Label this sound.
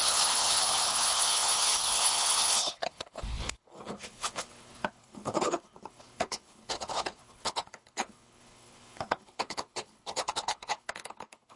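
bandsaw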